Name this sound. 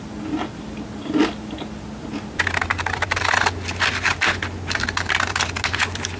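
plastic bag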